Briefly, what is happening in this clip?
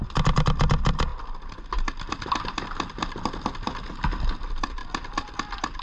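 Paintball markers firing in rapid strings of sharp pops.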